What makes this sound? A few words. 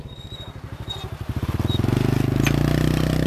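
motorcycle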